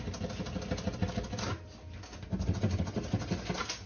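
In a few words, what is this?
scrubbing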